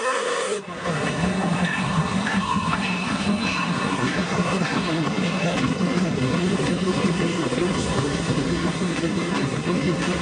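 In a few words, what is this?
steam train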